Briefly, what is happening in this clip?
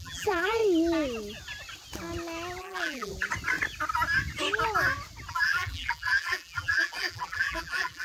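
Flock of chickens clucking and calling.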